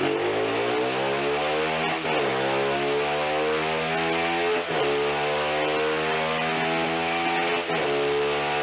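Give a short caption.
Motorcycle engine running hard on a dynamometer, revving up through the gears with a drop in pitch at each upshift.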